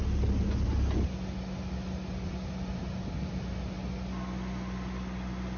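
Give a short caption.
Low engine rumble and hum from a parked airliner and its ground equipment on an airport apron.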